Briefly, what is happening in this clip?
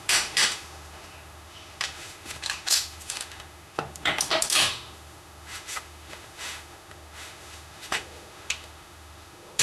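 Click-type torque wrench working a wheel lug nut: groups of sharp metallic clicks from the ratchet head and the wrench breaking over at its set torque, the sign that the nut has reached 100 foot-pounds. The clicks come in several short bunches with quiet pauses between.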